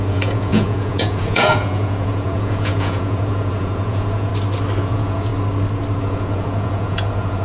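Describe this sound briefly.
Clinks and knocks of stainless steel kitchen bowls and utensils being handled.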